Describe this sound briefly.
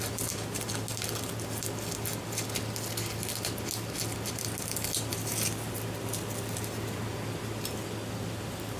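Scissors cutting through a dry sheet of nori seaweed.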